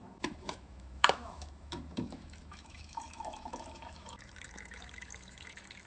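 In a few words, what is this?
water dispenser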